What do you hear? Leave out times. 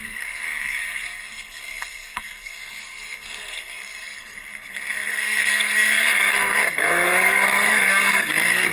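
A snowmobile engine running and revving.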